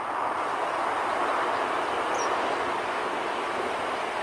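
Steady rumbling noise of an electric train running on the rails, with no clear tones. A single short bird chirp comes about two and a half seconds in.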